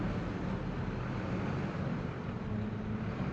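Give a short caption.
Front-loader garbage truck's diesel engine running steadily as the truck reverses away down the driveway.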